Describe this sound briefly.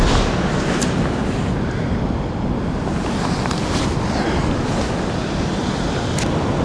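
Wind buffeting the microphone over small waves washing onto a sandy shore.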